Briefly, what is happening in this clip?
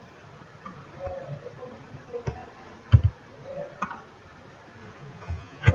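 Several sharp, isolated clicks of computer mouse buttons and keys over faint room tone.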